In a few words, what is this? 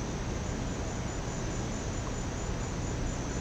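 insects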